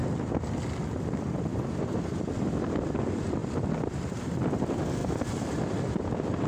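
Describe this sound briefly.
Steady wind roar on the microphone of a moving motorcycle, with the motorcycle's engine and road noise underneath.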